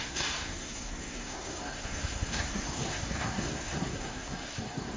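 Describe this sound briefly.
Peppercorn A1 Pacific steam locomotive 60163 Tornado and its coaches moving slowly over station pointwork: a steady rumble of wheels on rail, brief squeals from the wheels and several sharp metallic clanks.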